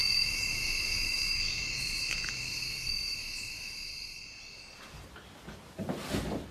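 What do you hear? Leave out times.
Steady high-pitched trilling of a chorus of crickets and other insects in woodland at dusk.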